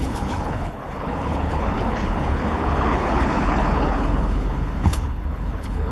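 A car passing on a nearby road: a rushing road noise with low rumble swells over a few seconds and then fades. A single sharp click comes about four and a half seconds in.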